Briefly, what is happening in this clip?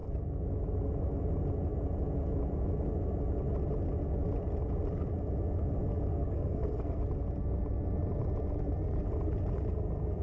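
Steady, loud wind rumble on a moving action camera's microphone, with a steady low hum underneath.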